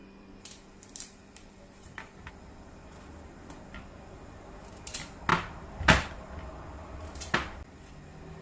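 Vegetable peeler scraping strips of skin off a courgette: a series of short scrapes and clicks, with three louder strokes in the second half.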